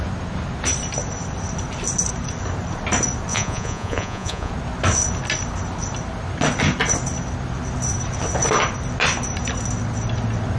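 Scattered soft taps and knocks, irregular, with the loudest about eight and a half seconds in: a cat's head and body brushing and bumping against the camera.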